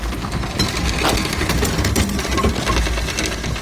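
Small motor of a steampunk tank-styled cart running with a low steady hum, with a few light clicks and rattles.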